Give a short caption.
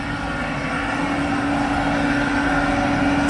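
A steady mechanical hum with one low held tone, slowly growing louder.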